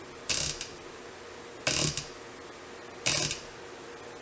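The channel selector knob of a Stryker SR-955HP transceiver being spun fast, making four short bursts of rapid detent clicks, each a little over a second apart.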